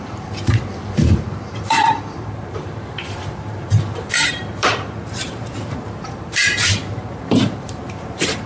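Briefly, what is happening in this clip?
Small objects being handled on a cluttered worktable: a dozen or so irregular taps, clinks and knocks of tools and metal or glass pieces, over a low steady room hum.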